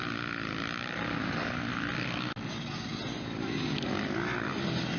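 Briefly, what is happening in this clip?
Several motocross bikes racing, their engines revving up and down in pitch as the riders accelerate and shift.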